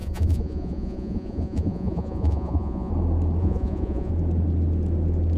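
A low, steady rumbling drone with a few faint clicks over it, the dark ambient lead-in of a heavy-metal track before the band comes in.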